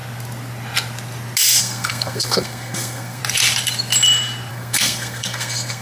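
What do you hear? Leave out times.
Metallic clicking and clinking as a flathead screwdriver pries at the pushrod tube covers and their keepers on a Harley-Davidson Twin Cam engine.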